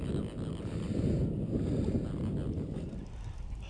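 Wind buffeting the microphone on an open boat: a steady low rush with no clear pitch.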